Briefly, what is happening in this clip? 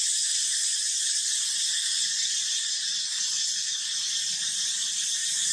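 Steady, high-pitched buzzing drone of a chorus of insects, unbroken throughout.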